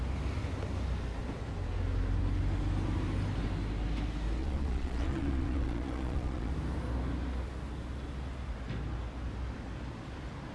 main root between Deutschlandsberg and Graz
Katrin Höllebauer
Lannach, Austria, December 2015